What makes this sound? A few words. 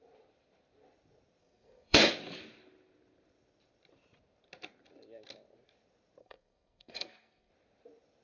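rifle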